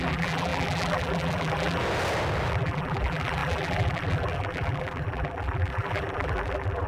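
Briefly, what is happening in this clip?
Airbus A350's twin Rolls-Royce Trent XWB turbofans at takeoff power during the takeoff roll: a loud, steady jet roar with a deep rumble.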